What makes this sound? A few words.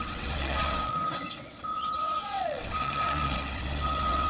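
reversing alarm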